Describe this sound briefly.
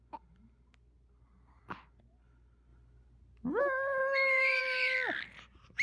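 A baby screaming in high-pitched squeals.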